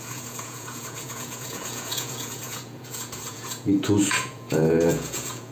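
Metal hand tools clinking and rattling against each other on a workbench as they are handled, over a low steady hum.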